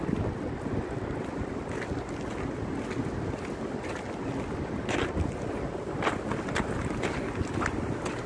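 Wind buffeting a handheld camera's microphone: a steady low rumble, with a few scattered sharp clicks in the second half.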